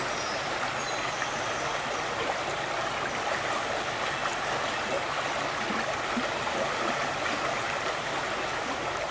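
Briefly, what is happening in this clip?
Steady rushing of a river's current running high after rain.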